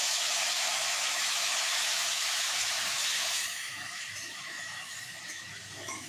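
Wet spice paste sizzling loudly as it hits hot oil in a metal kadai, the first stage of frying the masala. The sizzle eases about three and a half seconds in to a quieter, steady sizzle as the paste is stirred.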